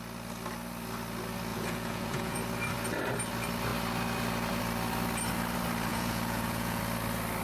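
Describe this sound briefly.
Kubota U35-4 mini excavator's diesel engine running steadily under hydraulic load as it digs and dumps soil, its note shifting slightly as the arm works.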